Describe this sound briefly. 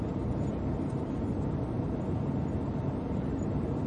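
Airliner cabin noise in flight: a steady, even rumble of engines and rushing air heard from inside the cabin, with a faint steady hum riding on it.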